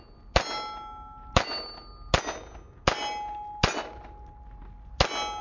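Ruger LCP II .22 LR pistol fired seven times, about one shot a second. Each shot is followed by the clear ring of a steel target being hit, fading before the next shot.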